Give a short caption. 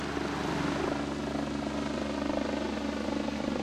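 Medevac helicopter climbing away just after liftoff: its rotor and turbine engines run loud and steady, with a high whine that slowly falls in pitch.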